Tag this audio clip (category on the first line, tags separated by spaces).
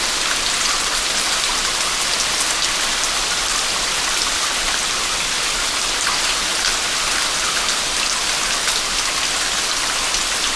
Sound effects > Natural elements and explosions
storm raining rain thunder water weather